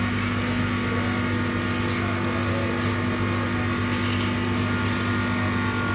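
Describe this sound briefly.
Steady mechanical hum of a running engine.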